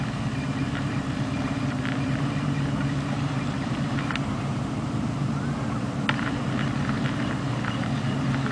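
An engine running steadily, a low even hum that holds the same pitch throughout, with a few faint ticks over it.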